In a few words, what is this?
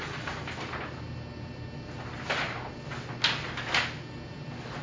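handling noise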